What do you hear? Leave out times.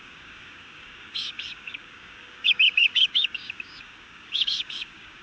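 Ospreys calling at the nest during a feeding.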